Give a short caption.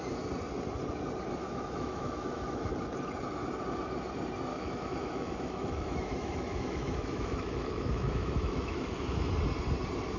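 Radio-controlled CAT long-reach hydraulic excavator running.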